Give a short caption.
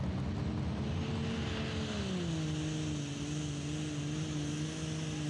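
Super stock pulling tractor's turbocharged engine under full throttle, hauling the sled down the track with a high whine above its note.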